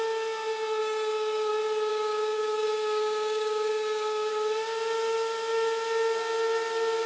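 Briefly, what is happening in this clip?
Steam locomotive whistles blowing one long continuous blast.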